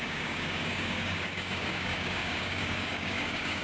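Steady machinery running: a loud, even hiss over a fast, fine low rumble.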